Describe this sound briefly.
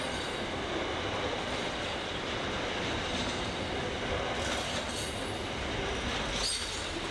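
Container wagons of a long intermodal freight train rolling past with a steady loud rolling noise. Brief high wheel squeals come several times.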